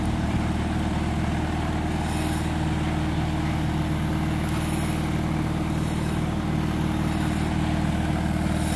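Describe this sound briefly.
A motor vehicle's engine running steadily with a constant low drone and hiss.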